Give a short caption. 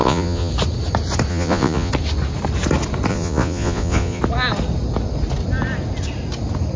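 Tennis rally.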